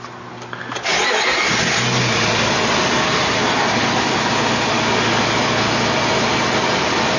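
Jeep TJ engine heard from inside the cab, starting up about a second in with a brief flare of revs, then settling into a steady idle.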